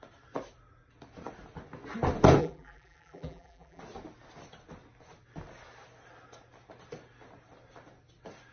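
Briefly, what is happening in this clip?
A judo throw landing.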